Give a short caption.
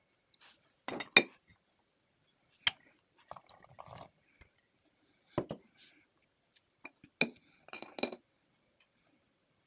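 Metal spoon clinking and tapping against a bowl in short, scattered knocks while salad ingredients are spooned in and stirred.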